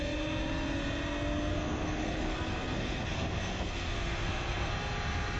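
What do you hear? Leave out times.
Talaria Sting R electric dirt bike's motor whining while riding, its pitch rising and falling with speed, under heavy wind noise on the microphone.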